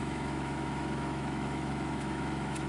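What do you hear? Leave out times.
Kubota L3800 compact tractor's three-cylinder diesel engine running steadily as the tractor drives slowly with its backhoe attached.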